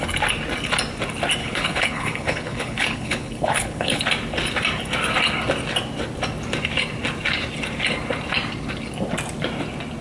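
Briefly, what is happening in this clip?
Close-miked chewing and biting of seafood boil in butter sauce: wet smacking mouth sounds and small clicks in an irregular stream.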